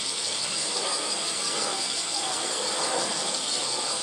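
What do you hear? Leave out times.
A steady chorus of cicadas: a high buzzing with a fast, even pulse.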